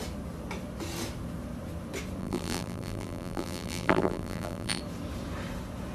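A metal scraper blade knocking and scraping on a floured wooden board as dough is rolled and cut into portions: a run of short scrapes and taps, a louder knock about four seconds in, and a light metallic clink soon after.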